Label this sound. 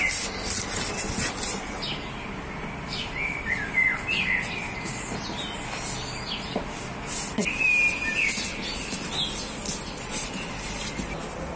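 bird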